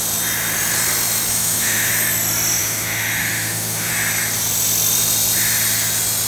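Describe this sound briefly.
A small home-made electric collective-pitch RC helicopter flying, heard as a high-pitched motor and rotor whine that wavers in pitch as it is flown.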